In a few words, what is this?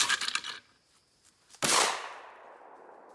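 shotgun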